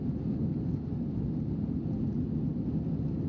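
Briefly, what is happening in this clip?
Steady, low-pitched drone of jet engines and rushing air heard inside a jet airliner's cabin in flight.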